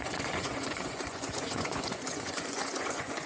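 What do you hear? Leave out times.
Mountain bike riding down a rough trail: tyres rolling over loose gravel and rocks in a steady crackle, with many small clicks and a few louder knocks and rattles from the bike.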